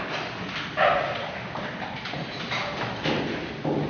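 A handful of separate knocks and clacks on hard surfaces, about five spread over a few seconds, with quiet room noise between them.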